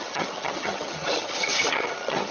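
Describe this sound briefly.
Wacom-type pen nib tapping and scratching on the screen of a Lenovo LT1423p pen display during quick sketch strokes.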